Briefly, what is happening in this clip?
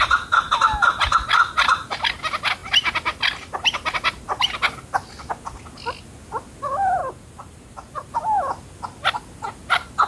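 Partridge calling in fast runs of clucking notes.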